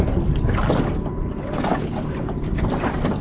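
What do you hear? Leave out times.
Small waves lapping and slapping irregularly against the hull of a small open boat, over a steady low rumble of wind on the microphone.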